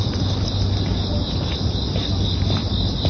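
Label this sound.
insects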